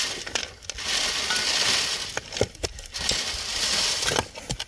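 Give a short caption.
Soil shovelled onto a tilted wire-screen sieve.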